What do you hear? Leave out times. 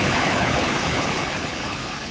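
Small waves breaking and washing up a sandy beach.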